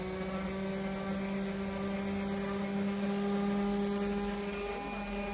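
Handheld electric sander running at a steady pitch while sanding a wooden slat.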